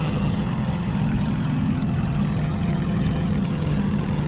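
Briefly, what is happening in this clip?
Dirt bike engine running at a steady pitch, with wind rushing over the microphone as the bike moves.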